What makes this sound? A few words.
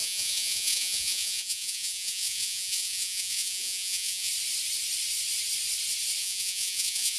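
cicada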